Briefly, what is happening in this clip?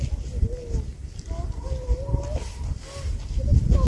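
Irregular low rumble and knocks of wind and handling on a phone's microphone.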